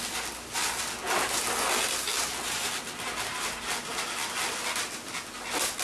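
Latex twisting balloons squeaking and rubbing as they are handled and drawn on with a marker, in irregular scratchy strokes, loudest near the end.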